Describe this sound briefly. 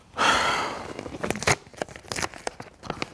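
A sheet of printer paper being unfolded and handled.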